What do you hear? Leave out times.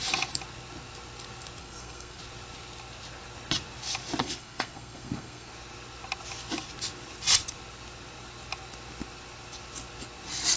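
Small plastic Lego bricks being handled and pressed together: irregular faint clicks and short scratchy rustles of plastic on plastic.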